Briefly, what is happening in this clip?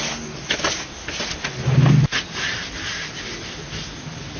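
Scattered scrapes and sharp taps of hand work on a mud-plastered earthen pit wall.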